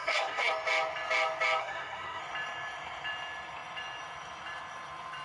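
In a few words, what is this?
model train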